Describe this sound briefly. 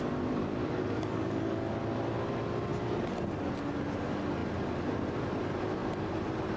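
Turbocharged VW Golf VR6 six-cylinder engine at full throttle, heard from inside the cabin, on a hard acceleration run. The engine note climbs and drops back at each of several gear changes while the car pulls to about 200 km/h.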